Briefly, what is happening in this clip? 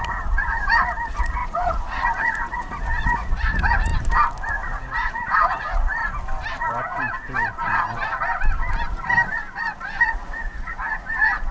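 A large flock of snow geese calling over the decoy spread, a dense constant clamour of honks.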